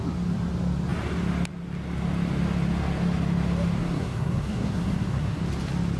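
A steady low engine hum over a broad hiss, with one sharp click a little under one and a half seconds in.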